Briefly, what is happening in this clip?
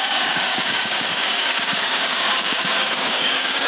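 Handheld electric car polisher running steadily with a high motor whine as its foam pad buffs painted body panels.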